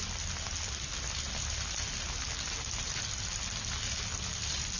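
Sliced shallots, green chillies and tomatoes sizzling steadily in hot oil in a wok, with a few sharp pops.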